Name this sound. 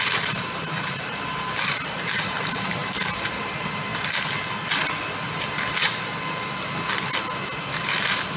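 plastic beads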